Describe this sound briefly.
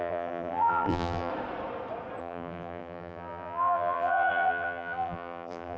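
Indistinct voices echoing in a large gymnasium.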